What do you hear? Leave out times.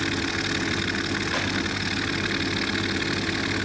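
MS1200B automatic electric jig saw machine running steadily, its reciprocating blade sawing through a plywood die board.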